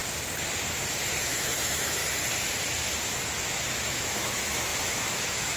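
Steady hiss of lawn sprinklers spraying, with a continuous high-pitched insect trill over it.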